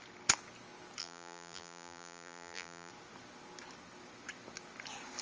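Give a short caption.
A baby's mouth noises as she works her tongue.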